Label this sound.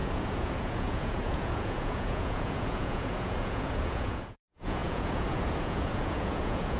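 river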